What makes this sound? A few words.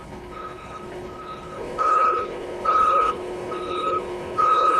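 backup alarm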